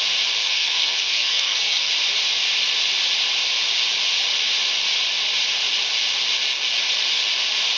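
Steady open-squelch static hiss from a ham radio receiver tuned to an HF band, with no signal coming through, and a faint low hum underneath.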